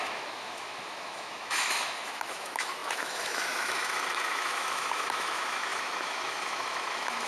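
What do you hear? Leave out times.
Mercedes-Benz Sprinter ambulance leaving.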